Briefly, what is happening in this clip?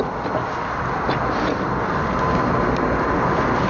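Light metallic clicks and clinks as the cylinder and cam chain are worked onto a Vespa 3V scooter engine, over a steady background hum that slowly grows louder.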